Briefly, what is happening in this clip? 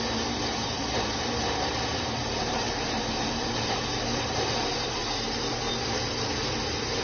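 Swivel-head metal-cutting bandsaw running and cutting through a thin-wall bent metal pipe: a steady, even sawing noise over a low hum from the saw's motor.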